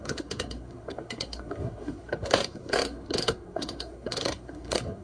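Clear plastic bean hopper of a Solis Scala Plus burr grinder being turned by hand through its grind-setting detents: a run of irregular ratcheting clicks as it moves from the finest setting toward the coarsest.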